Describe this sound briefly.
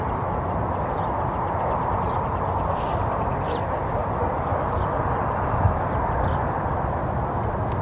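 Diesel freight locomotive running as the train approaches slowly, a steady low rumble, with birds giving short chirps over it several times.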